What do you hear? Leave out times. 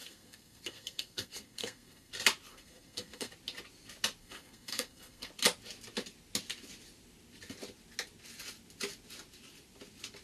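Hand snips cutting sheet material in a run of short snips.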